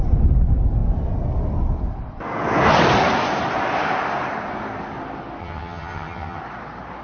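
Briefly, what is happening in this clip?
A BMW 750Li saloon driving with a low rumble.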